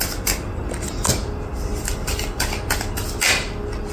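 Tarot cards being drawn and handled by hand: faint small ticks and rustle, with two sharp card clicks, one about a second in and a louder one a little past three seconds.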